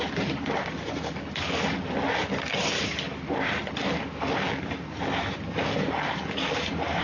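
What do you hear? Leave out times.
Hands squeezing and crumbling powdery green gym chalk, a continuous irregular run of soft crunches and crackles.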